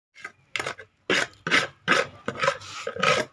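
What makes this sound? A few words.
scraping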